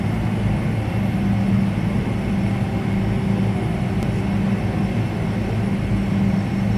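Boeing 777-300 jet engines running steadily at low power, heard from inside the cabin over the wing: an even drone with a low hum and no change in pitch while the airliner rolls slowly on the ground.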